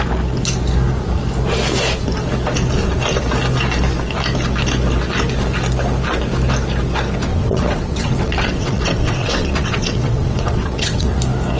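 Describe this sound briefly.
Close-miked chewing and soft wet mouth sounds of a person eating mouthfuls of rolled omelette and Spam, with small irregular clicks and a few louder chewing patches.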